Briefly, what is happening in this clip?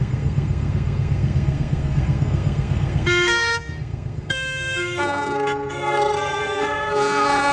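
CC 206 diesel locomotive's engine running as it hauls a long passenger train toward the listener.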